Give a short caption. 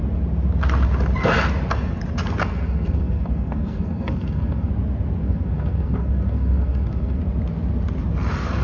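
Hands handling a black plastic snack tray and wafer pieces.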